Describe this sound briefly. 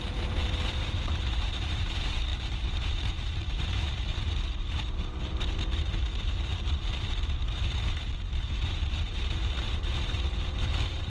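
BMW R 1200 GS Adventure's boxer-twin engine at road speed under heavy wind rush on the microphone.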